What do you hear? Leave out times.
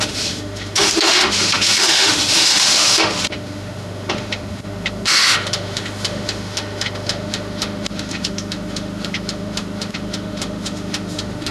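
A KitchenSmith toaster oven's mechanical timer ticking steadily.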